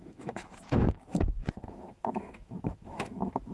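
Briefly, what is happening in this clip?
Handling noise of a camera being moved and set in place.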